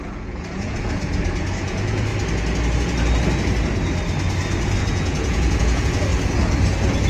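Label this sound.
bus engine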